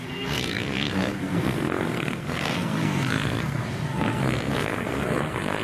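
Motocross dirt bike engines revving as the bikes race past, the pitch rising and falling.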